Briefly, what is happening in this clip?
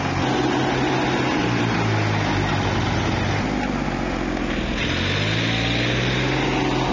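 Massey Ferguson 241 DI tractor's three-cylinder diesel engine revving hard under load as the tractor strains to climb out of a sandy pit.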